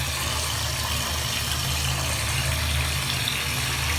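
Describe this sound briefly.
Water pouring steadily from a hose into a plastic basin, splashing and frothing as the basin fills.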